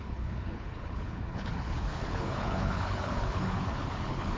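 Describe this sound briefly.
Street traffic.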